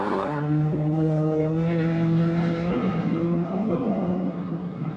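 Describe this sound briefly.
Citroen Saxo rally car's engine revving hard, its pitch falling and climbing again as it brakes for turns and accelerates away.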